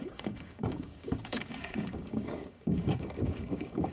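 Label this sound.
boat knocks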